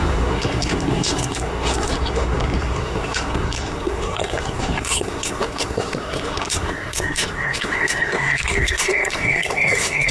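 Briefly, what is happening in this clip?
Close-up chewing and mouth sounds of someone eating rice with stir-fried green chili peppers, with frequent small sharp clicks throughout as chopsticks tap the bowl.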